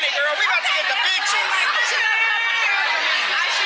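Several women's voices talking excitedly over one another close to the microphone.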